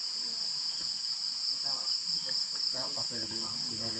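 Steady, high-pitched chorus of insects, unbroken, with faint distant voices underneath.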